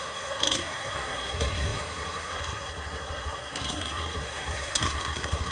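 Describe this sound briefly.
Kenwood electric hand mixer running steadily with a motor whine that wavers slightly in pitch, its beaters creaming soft butter and icing sugar in a glass bowl. A few sharp clicks of the beaters knocking against the glass.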